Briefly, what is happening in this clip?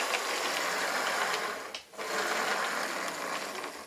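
Lima H0 BR 218 model diesel locomotive running along the track on its test run, its motor and gearing giving a steady whirring rattle, freshly cleaned and oiled.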